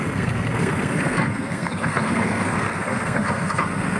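A vehicle engine idling steadily with a low rumble.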